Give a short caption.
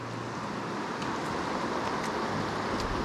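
Steady rush of a shallow river running over a rocky riffle.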